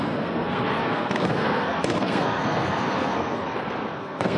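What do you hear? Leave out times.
Aerial firework shells bursting in a dense, continuous barrage of bangs, one on top of the next with no pause.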